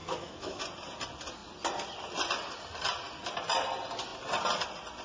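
Light, irregular clicks and taps of hands touching and handling ceramic floor tiles.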